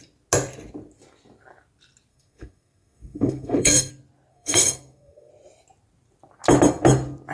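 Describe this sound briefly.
Dishes and cutlery clinking and knocking.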